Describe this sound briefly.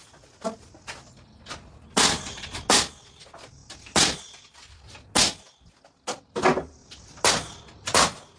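Pneumatic air nailer driving nails into a wooden frame.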